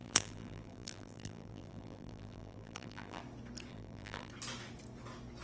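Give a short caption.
A person eating.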